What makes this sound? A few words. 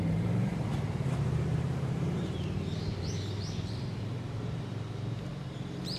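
bird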